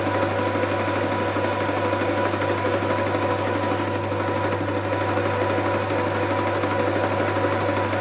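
Metal lathe running steadily as a parting tool cuts into a spinning brass bush blank. A thin high whine comes in about two and a half seconds in, falls slightly in pitch and stops about five and a half seconds in.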